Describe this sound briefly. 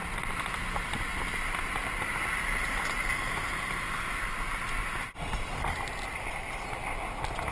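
Steady rolling and wind noise of a Mongoose mountain bike being ridden on paved city streets, heard through a GoPro, with many small rattles and clicks from the bike.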